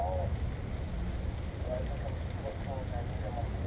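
A man's voice, faint and brief, heard twice, over a steady low rumble.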